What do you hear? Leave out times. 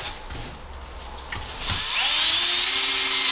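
Bosch GSR 10,8-2-LI cordless drill driver in first gear driving 5×70 mm wood screws into a timber beam.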